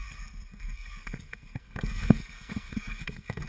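Wind buffeting an action camera's microphone during a ski descent, with the rumble of skis running over snow. Irregular sharp knocks from bumps in the run break through, loudest a little past halfway and near the end.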